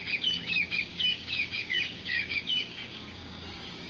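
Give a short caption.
Wild birds calling outdoors.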